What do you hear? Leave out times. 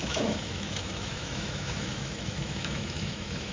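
N scale F7 model locomotive running along the track.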